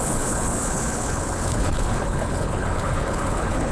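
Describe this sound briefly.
Steady road noise heard inside a moving car's cabin.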